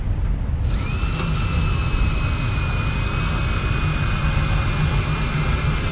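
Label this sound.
drill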